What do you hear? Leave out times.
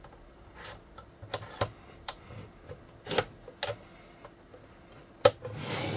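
A Unitra Eltra Tola R-613 portable radio being handled: scattered clicks and knocks from its plastic case and telescopic antenna.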